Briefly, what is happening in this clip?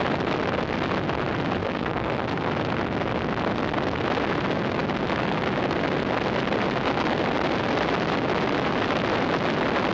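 Wind buffeting a camera microphone mounted on the outside of a BMW E46 at track speed, mixed with tyre and road noise. The sound is loud and steady throughout, and the engine note is largely buried under it.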